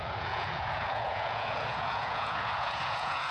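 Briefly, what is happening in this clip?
F-16 Fighting Falcon's afterburning turbofan running in full afterburner through takeoff and climb-out: a loud, steady jet noise.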